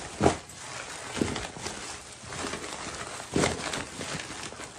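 Plastic oven cooking bag rustling and crinkling as floured beef steaks and vegetables are tossed inside it, with a few dull thumps of the contents shifting, the loudest about half a second in.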